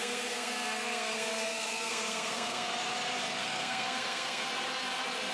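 Several two-stroke racing kart engines running hard on track, their overlapping high-pitched whines slowly rising and falling as the karts go round.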